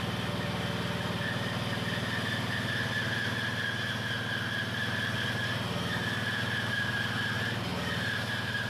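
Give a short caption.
Small petrol engine running steadily, driving a homemade bandsaw whose blade is cutting a curved piece of wood.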